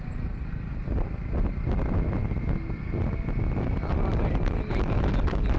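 Wind buffeting the microphone of a moving Hero Splendor motorcycle, with the bike's engine running underneath at a steady pace.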